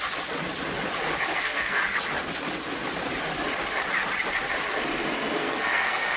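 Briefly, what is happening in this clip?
Garden hose spraying water into a black plastic mixing tub, a steady hiss and splash.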